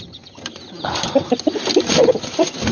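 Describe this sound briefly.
Chickens shuffling and clucking in a wooden coop, with many small clicks and rustles.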